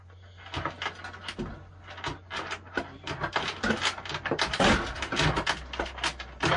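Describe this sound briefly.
A large wooden forge bellows worked by its hanging chain and lever.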